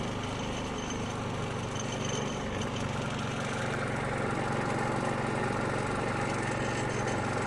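Predator 3500 inverter generator's single-cylinder gasoline engine running steadily at low speed with its eco throttle switched on, a quiet even hum.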